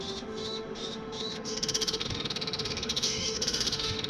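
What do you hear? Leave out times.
Sparrow chirping played back as a trapping lure call.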